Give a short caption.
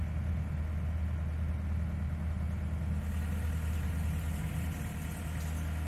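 Narrowboat's diesel engine running steadily under way, a constant low thrum with steady overtones.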